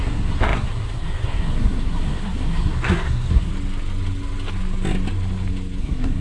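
Kia Picanto hatchback's engine idling steadily, with a few short clicks over the hum.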